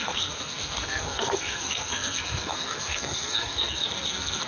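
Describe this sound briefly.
A steady, high-pitched pulsing buzz of insects in the surrounding woodland.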